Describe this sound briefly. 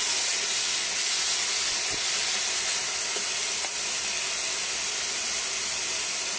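Sliced chicken breast sizzling in a hot stainless steel frying pan: a steady hiss.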